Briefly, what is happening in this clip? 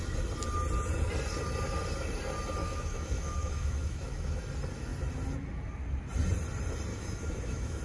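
Vevor portable propane forge burning steadily on one of its two burners, a continuous low rushing rumble from the burner.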